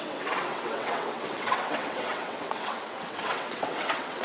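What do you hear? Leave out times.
A horse trotting, its hoofbeats landing on the sand footing of an indoor riding arena as a run of soft, repeated impacts.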